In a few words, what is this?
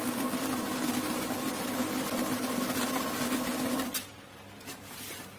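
stand mixer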